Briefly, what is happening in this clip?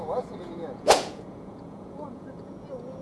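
Dashcam audio from inside a car in slow traffic.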